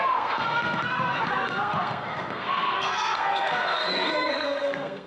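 Gym noise during a basketball game: many crowd voices shouting and chattering at once, with the ball bouncing on the hardwood floor.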